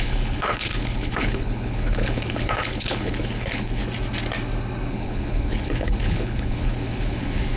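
A calico kitten licking and lapping at a styrofoam food tray on a wooden floor, with irregular small clicks and taps as tongue and tray knock about, and a quick cluster of taps near the end.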